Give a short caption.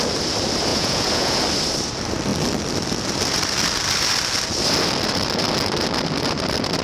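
Wind rushing over the microphone of a Pegasus Quantum 912 flexwing microlight trike in flight: a loud, steady rush that swells and eases.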